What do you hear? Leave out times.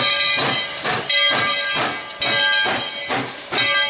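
Tweetsie Railroad's No. 12, a narrow-gauge 4-6-0 steam locomotive, chuffing as it moves past: regular exhaust beats with hissing steam between them. A ringing tone sounds again and again over the chuffs.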